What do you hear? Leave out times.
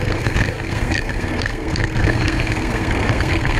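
Mountain bike riding down a rocky trail, heard from a handlebar-mounted camera: a steady low rumble of wind and vibration on the microphone, with the wide knobby tyre crunching over rock and gravel and many small rattles and knocks from the bike.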